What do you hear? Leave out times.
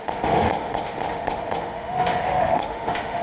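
Airsoft gunfire: sharp single shots at irregular intervals.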